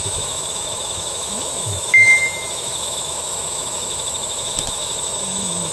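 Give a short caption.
Evening outdoor ambience of steady, high-pitched insect trilling.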